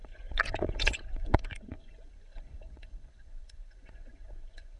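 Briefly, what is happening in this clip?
Pool water splashing and sloshing against a camera held at the surface, which goes under for a stretch of muffled underwater sound.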